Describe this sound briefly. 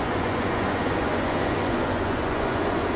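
Diesel engine of a John Deere 9510R articulated four-wheel-drive tractor running steadily under load as it pushes and packs corn silage with a dozer blade, a dense, continuous engine noise.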